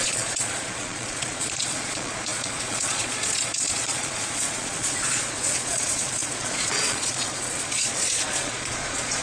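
Scattered small clicks and crackles from fingers working inside an opened tablet, at a ribbon-cable connector and peeling adhesive tape off the battery, with one louder knock about seven seconds in. A steady low hum sits underneath.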